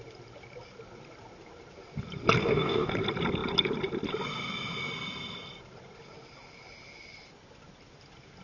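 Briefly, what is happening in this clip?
A scuba diver breathing through a regulator underwater.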